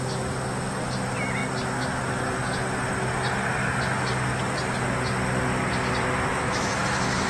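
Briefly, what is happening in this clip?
Summer yard ambience: insects chirping and trilling high and steady, over a low steady hum.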